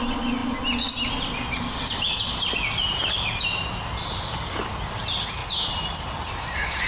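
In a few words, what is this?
bird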